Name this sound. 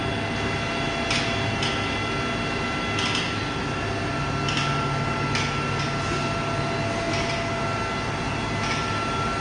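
pelletizing line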